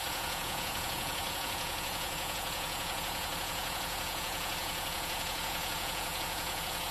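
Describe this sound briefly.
Cummins ISM 10.8-litre six-cylinder diesel in an International 7600 dump truck, idling steadily with a diesel clatter.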